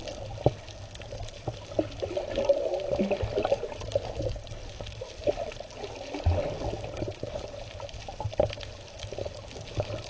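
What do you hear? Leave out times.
Muffled sea-swimming water noise heard underwater: splashing and bubbling from front-crawl strokes and kicks, with irregular low thuds as arms and legs strike the water.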